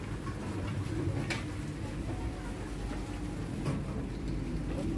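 Steady low rumble and hum inside an economy passenger coach of a train, with a few short sharp clicks about one and a half, four and five seconds in.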